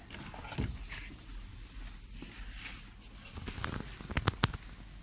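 Handling noise from a phone being moved while filming, a faint rustle and a few knocks over a low steady shop hum, with a short cluster of sharp clicks a little after four seconds in.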